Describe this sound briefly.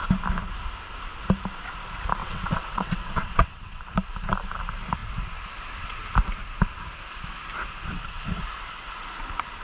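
Kayak paddling: water sloshing and gurgling against the hull, with irregular sharp splashes and knocks from the paddle strokes over a low rumble.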